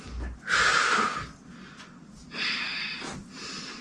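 A woman breathing hard from exertion while holding a forearm plank, with a loud breath out about half a second in and a weaker one about two and a half seconds in.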